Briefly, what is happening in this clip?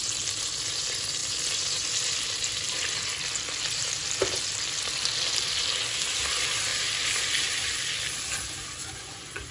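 Butter and flour sizzling in a hot pot while a wooden spoon stirs them into a roux, scraping across the pot bottom.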